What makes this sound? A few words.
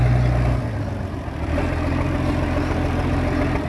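tractor engine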